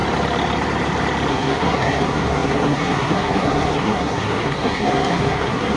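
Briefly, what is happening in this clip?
Ercoupe's piston engine and propeller running at low power during the landing roll-out, heard from inside the cockpit.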